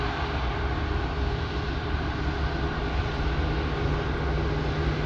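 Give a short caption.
Airbus A340-600's four Rolls-Royce Trent 500 turbofans at taxi power: a steady jet whine over a low rumble, growing slowly louder as the airliner rolls past.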